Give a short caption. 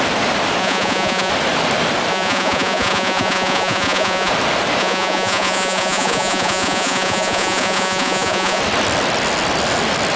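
Fast river water rushing steadily over rocks in white-water rapids below a weir.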